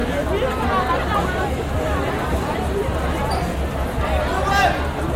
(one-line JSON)
{"title": "Dorotheenstraße, Berlin, Deutschland - climate justice", "date": "2021-09-24 13:57:00", "description": "24th of september climate march", "latitude": "52.52", "longitude": "13.38", "altitude": "47", "timezone": "Europe/Berlin"}